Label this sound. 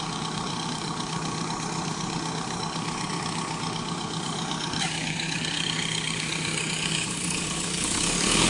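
backhoe loader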